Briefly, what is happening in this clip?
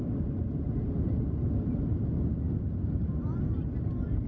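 Steady low rumble inside the cabin of a Boeing 737-700 on its takeoff roll, its CFM56-7B turbofans at takeoff power and the wheels running on the runway, carrying on as the airliner lifts off.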